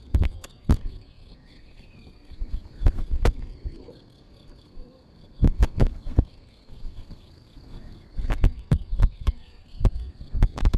Près d'une prairie les grillons s'en donne à coeur joie, rencontre de propriétaires de chevaux .